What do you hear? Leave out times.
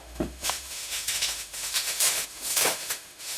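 Plastic and foam packaging rustling and crinkling as it is pulled off a telescope finder tube, with a few louder crackles.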